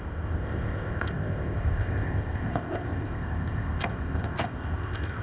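Scattered light metallic clicks and clinks, about six of them, as hand tools and parts are handled on a throttle body being unbolted. A steady low hum runs underneath.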